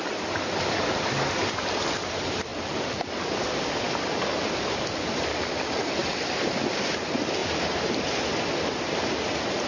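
Shallow river flowing over rocks: a steady, continuous rush of water.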